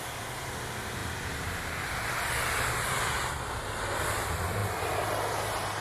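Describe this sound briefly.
Pickup truck engine pulling steadily through deep snow, under a rushing hiss of snow thrown up by the tyres.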